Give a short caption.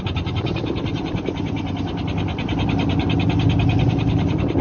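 A fishing boat's engine running steadily: a constant low hum with a fast, even beat.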